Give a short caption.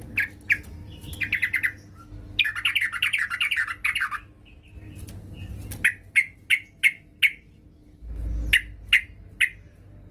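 Yellow-vented bulbul calling loudly in repeated short phrases of rapid, harsh chattering notes.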